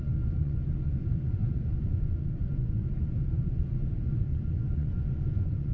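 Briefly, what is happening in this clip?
Cabin noise of a Boeing 777-200 airliner descending on approach, heard from a window seat over the wing. Engine and airflow make a deep, even rush, with a faint steady high tone above it.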